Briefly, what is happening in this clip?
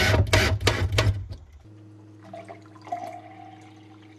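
Knocks and clatter.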